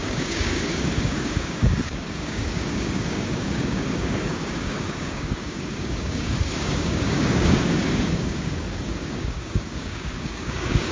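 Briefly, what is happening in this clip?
Surf breaking on a sandy beach.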